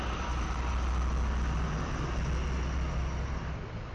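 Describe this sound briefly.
A road vehicle passing close by.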